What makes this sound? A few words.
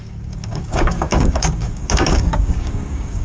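impact driver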